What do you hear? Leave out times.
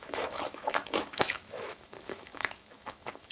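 Close-up crunching and chewing of a crispy fried chicken drumstick, with bites through the fried crust and wet chewing sounds throughout.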